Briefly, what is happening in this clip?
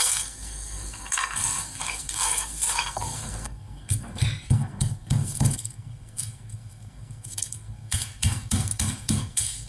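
Seasoning sauces being poured into a large enamel stockpot of broth.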